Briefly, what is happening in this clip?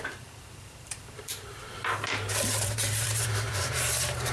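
Adhesive sticker paper being handled and peeled from its backing with a hobby knife: light rustling and crinkling with scattered small clicks and taps.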